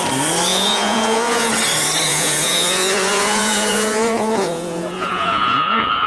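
Ford Fiesta RS WRC rally car at full throttle through a gravel corner, its turbocharged four-cylinder engine note climbing and falling through quick gear changes and then held high. It lifts off sharply about four seconds in.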